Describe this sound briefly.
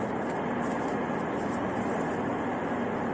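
Steady rumble and hiss of a railway station hall, with no single sound standing out.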